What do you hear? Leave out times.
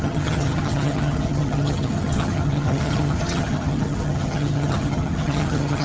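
Dishwasher in its wash cycle: water sprays and splashes continuously against the inside of the tub and racks over a steady low hum.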